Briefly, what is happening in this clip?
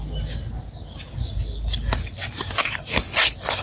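600-grit sandpaper rubbed by hand along a steel katana blade.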